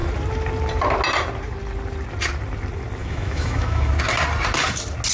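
A slotted spatula stirring simmering chicken stew in a nonstick pan, knocking and scraping against the pan several times, with the loudest knocks about a second in and again near the end.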